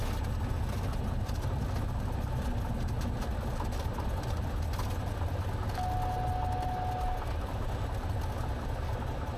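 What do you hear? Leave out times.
Cessna 182's piston engine and propeller running at low power while the aeroplane taxis, a steady low drone heard inside the cabin.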